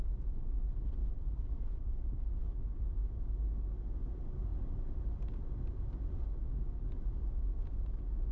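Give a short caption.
Vehicle driving slowly on a dirt and gravel road, heard from inside the cab: a steady low rumble of engine and tyres, with a few faint ticks.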